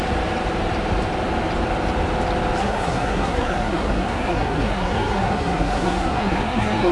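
Cab-interior drone of a Ford F-350's 6.7-liter Power Stroke V8 diesel pulling at wide-open throttle under a 30,000 lb trailer load up a steep grade: a steady hum over road rumble.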